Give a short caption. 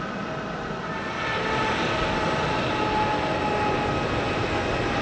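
Airliner jet engines running at high power.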